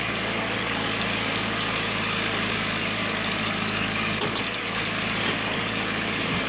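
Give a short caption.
JCB backhoe loader's diesel engine running steadily while its rear digging bucket works at a rock in the soil, with short bouts of scraping and knocking from the bucket against stone and earth several times.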